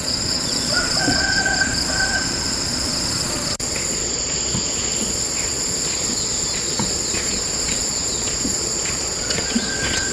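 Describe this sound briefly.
Insects trilling steadily in chorus, several high-pitched drones layered at once.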